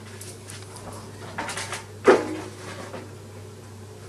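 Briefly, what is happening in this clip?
The split plastic tub of a Samsung washer-dryer being pulled apart by hand: a few light scrapes.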